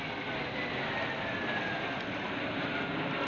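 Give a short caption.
Jet engines of a formation of four fighter jets flying past overhead, a rushing rumble that grows louder throughout, with a high whine that falls steadily in pitch as they go by.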